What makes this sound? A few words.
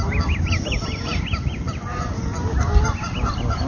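gosling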